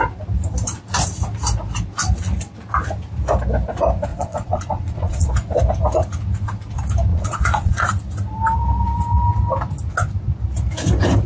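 Chickens pecking grain from a metal bowl and off concrete, a rapid irregular ticking of beaks, with a few soft clucks and one longer drawn-out call about eight seconds in.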